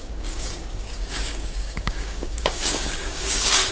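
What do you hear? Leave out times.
Irregular crunching and rustling of footsteps on leaf litter and concrete debris inside a small concrete bunker, with scattered clicks and hissy swells over a steady low rumble.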